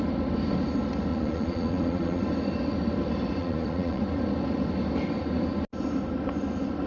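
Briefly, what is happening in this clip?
Steady drone of a vehicle under way.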